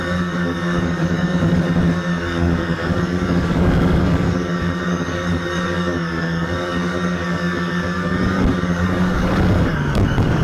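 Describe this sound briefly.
Quadcopter's electric motors and propellers buzzing steadily, heard from the camera mounted on the drone.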